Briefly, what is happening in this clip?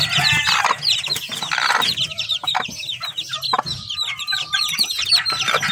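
A brood of week-old chicks peeping continuously in short, high, falling chirps, while the mother hen clucks in short runs now and then.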